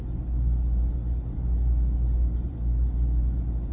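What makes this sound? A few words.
rumble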